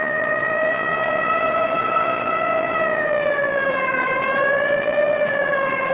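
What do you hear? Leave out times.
Emergency vehicle siren wailing.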